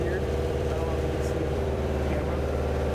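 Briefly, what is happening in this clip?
A munitions lift truck's engine runs steadily under load, a constant droning hum, as it lifts a missile on its cradle. A few light metal clinks sound over it.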